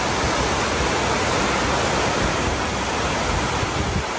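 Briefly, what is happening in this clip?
Engine lathe running, turning a red engine-mount bush.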